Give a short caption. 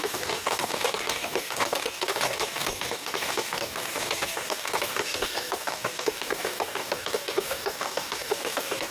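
Boston Dynamics four-legged robots walking: a rapid, irregular clatter of their feet over a steady mechanical whine from the hydraulically actuated legs. The mix changes from shot to shot.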